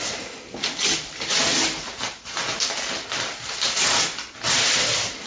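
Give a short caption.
Irregular rustling and crinkling of a gift T-shirt and its wrapping being handled and unfolded by hand.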